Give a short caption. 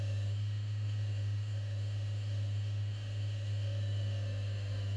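New Holland tractor engine and a Shelbourne hedge-cutter's flail head running steadily while mowing ditch-bank grass.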